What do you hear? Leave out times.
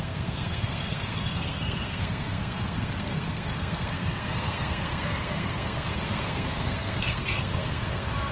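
A procession of many motorcycles and scooters riding past, their engines giving a steady low rumble, with horns tooting now and then.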